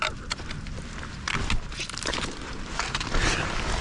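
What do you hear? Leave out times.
Ice axes and crampons striking into waterfall ice during a climb: irregular sharp knocks and clicks, some in quick pairs.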